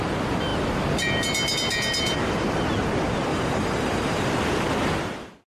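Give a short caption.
Steady sea surf.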